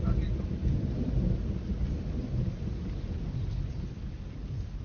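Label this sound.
thunderstorm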